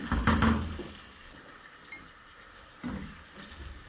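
Plastic slotted spoon scraping and knocking in a nonstick pot as fried chicken pieces are lifted out of hot oil, under a faint sizzle. The loudest clatter comes about half a second in, and a smaller one about three seconds in.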